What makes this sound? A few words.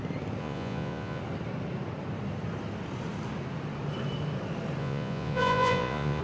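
traffic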